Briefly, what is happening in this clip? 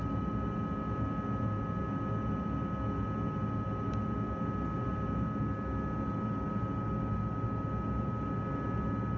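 Cabin noise inside a CRJ200 regional jet climbing after takeoff: a steady roar of its rear-mounted General Electric CF34 turbofans and the airflow, with a steady high whine on top.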